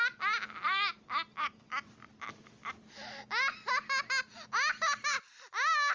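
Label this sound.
laughter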